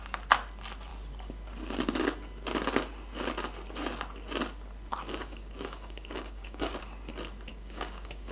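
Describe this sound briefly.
Takis rolled corn tortilla chips being bitten and chewed in the mouth.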